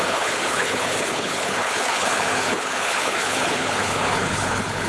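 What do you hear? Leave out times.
Diesel engines of heavy road-building machines, a motor grader and a road roller, running steadily under work.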